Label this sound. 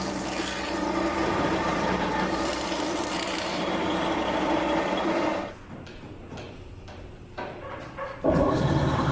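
band saw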